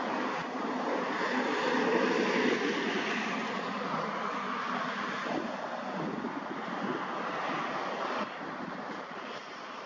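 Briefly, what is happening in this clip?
Cessna Grand Caravan's single turboprop engine and propeller, a steady rushing drone as the plane approaches low overhead.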